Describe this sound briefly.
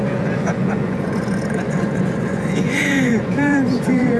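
Steady low drone of a coach's engine and road noise heard inside the passenger cabin, with a faint steady hum throughout.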